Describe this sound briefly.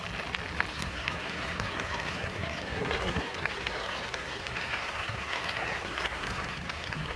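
Bicycle tyres rolling over a rough forest track: a steady crackling hiss with scattered sharp ticks over a low rumble.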